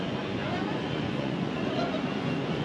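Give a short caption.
Busy city street ambience: road traffic running steadily.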